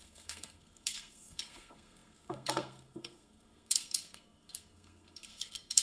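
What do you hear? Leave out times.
Metal camera-stand pole sections and base being handled and fitted together.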